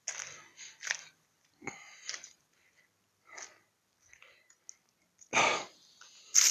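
A person breathing hard close to the microphone in separate, irregular puffs, the two loudest near the end.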